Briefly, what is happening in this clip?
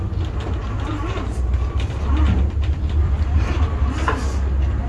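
Radio-controlled scale crawler climbing a ramp of wooden sticks: a quiet electric motor and gear whine.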